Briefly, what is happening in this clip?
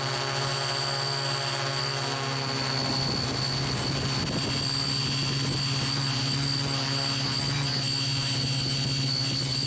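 Small camera drone's propellers and motors buzzing steadily while it hovers, with a constant high whine over the low drone.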